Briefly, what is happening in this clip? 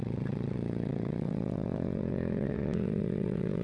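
Motorcycle engine running under way uphill. Its pitch holds steady.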